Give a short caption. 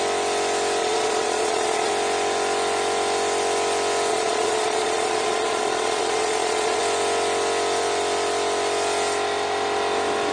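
Compressed-air spray gun hissing steadily as it sprays wood polish, over the steady hum of the air compressor feeding it. The hiss eases briefly a few times.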